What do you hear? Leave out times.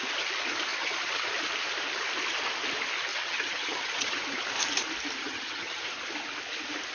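River water flowing.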